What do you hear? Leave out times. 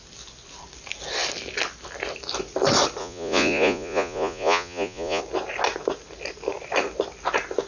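Close-miked biting and chewing of a Korean rice burger, a burger whose buns are pressed rice patties, with crisp lettuce: irregular crunching mouthfuls.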